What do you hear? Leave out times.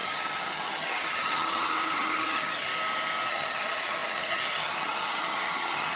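Handheld hairdryer blowing air.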